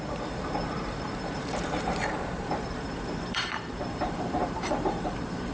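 Metal spoon clinking and scraping against a ceramic bowl while stirring syrup into oatmeal: a few sharp clinks, the loudest about three and a half seconds in. Underneath, a coffee maker rumbles faintly and steadily.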